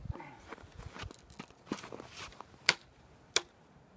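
An Excalibur crossbow being handled and cocked: soft rustling and crunching, then two sharp clicks about two-thirds of a second apart near the end.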